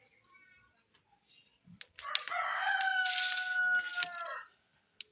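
A rooster crowing once, one long crow of about two and a half seconds starting a little over one and a half seconds in. A few sharp clicks come before it and near the end.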